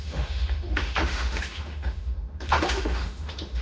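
Wet 2000-grit sandpaper scrubbing by hand over a plastic car headlight lens in uneven strokes that stop near the end. This is the final fine-sanding stage for taking the yellowing off the lens.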